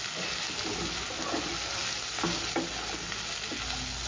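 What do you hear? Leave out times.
Chopped vegetables sizzling in hot oil in a nonstick kadai, stirred and tossed with a wooden spatula that scrapes and knocks against the pan.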